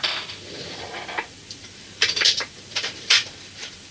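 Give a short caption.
Small plastic craft bottles clicking and knocking together as they are sorted through, with soft rustling early on and a few sharp taps.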